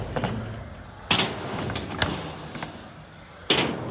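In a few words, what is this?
skateboard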